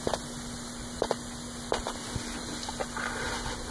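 Hot lump of melted HDPE plastic cooling in a nonstick baking pan, giving a few faint, sharp pops, the loudest about two seconds in, over a low steady hum.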